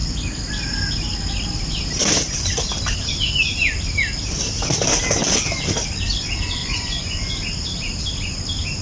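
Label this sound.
junglefowl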